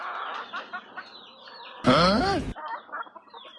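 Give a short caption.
A flock of chickens clucking.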